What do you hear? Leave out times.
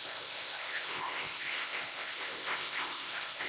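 Stovetop pressure cooker venting steam through its weight valve.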